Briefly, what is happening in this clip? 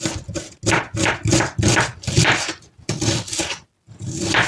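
Knife chopping on a cutting board.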